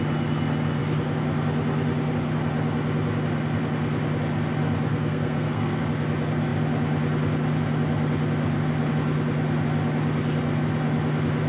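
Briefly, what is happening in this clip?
1972 Weiler Matador SV lathe running at 600 rpm with a steady gear hum, taking a light finishing cut on an oiled workpiece with a DCGT insert under power feed.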